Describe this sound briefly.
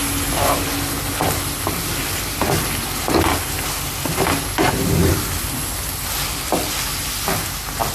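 Wooden spoon stirring coarse bulgur into a hot tomato-paste and vegetable sauce in a coated pot, with irregular scrapes and knocks against the pan over a steady sizzle from the pot.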